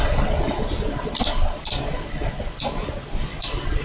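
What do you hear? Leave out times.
Computer mouse button clicking.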